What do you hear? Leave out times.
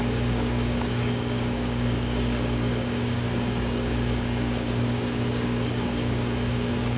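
Steady electrical mains hum over a faint hiss, with a few faint clicks.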